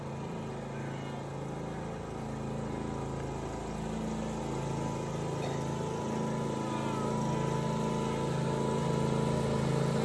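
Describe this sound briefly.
Engines of two John Deere riding lawn tractors running steadily, growing gradually louder as they come closer.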